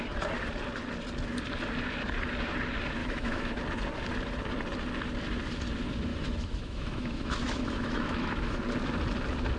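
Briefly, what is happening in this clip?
Steady rushing and rumble of a mountain bike being ridden along a dirt trail.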